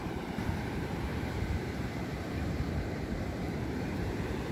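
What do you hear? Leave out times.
Ocean surf breaking and washing on a sandy beach, a steady wash of noise, with wind rumbling on the microphone.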